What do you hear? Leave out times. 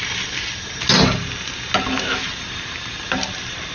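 Pikelets frying in melted butter in a non-stick frying pan, a faint steady sizzle.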